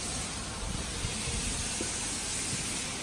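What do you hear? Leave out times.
BMW 420i's turbocharged four-cylinder engine running steadily, heard as an even hiss over a low rumble.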